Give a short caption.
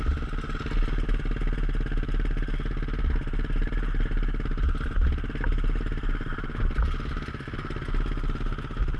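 Enduro dirt bike engine running steadily as the bike rides along a gravel track, with wind rumbling on the microphone.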